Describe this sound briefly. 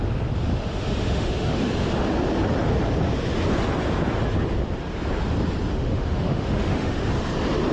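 Heavy surf breaking and washing over the rocks, with strong wind buffeting the microphone.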